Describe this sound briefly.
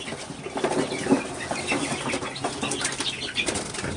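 Young chickens flapping their wings and scrambling about as they are tipped out of a cardboard box, with the box rustling and knocking.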